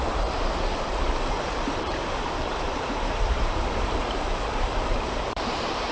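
Shallow, stony river running over a riffle: a steady rush of water, broken for an instant near the end.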